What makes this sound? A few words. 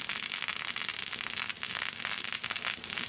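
fireworks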